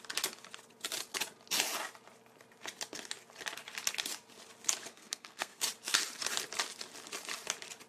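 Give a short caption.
Packaging crinkling and rustling as it is handled close to the microphone: a long run of irregular sharp crackles with short pauses, over a faint steady hum.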